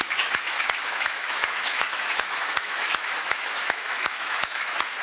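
Audience applauding: many hands clapping together in a steady patter, with a few louder single claps standing out.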